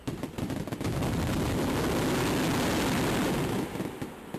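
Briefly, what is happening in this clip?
Fireworks display at close range.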